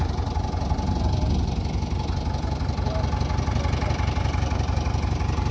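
JCB 3DX backhoe loader's diesel engine idling steadily, with an even low, throbbing rumble.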